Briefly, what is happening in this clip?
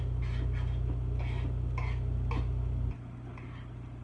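Cooking sounds at the stove: scattered clinks and knocks of utensils against cookware. Under them runs a steady low hum that cuts out and comes back several times.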